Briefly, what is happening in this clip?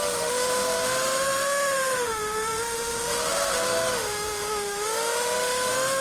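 Whine of an FPV drone's electric motors and propellers, its pitch wavering with the throttle.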